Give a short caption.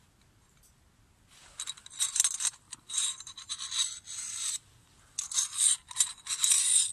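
The all-metal parts of a collapsible buck saw are scraped and clinked as they are worked out of its hollow metal handle tube, in bursts of scraping and clicks.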